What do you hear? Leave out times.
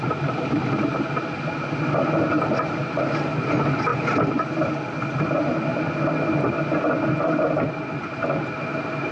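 Off-road 4x4 engine running under load as the vehicle crawls up a rocky desert trail, with a steady high whine over it.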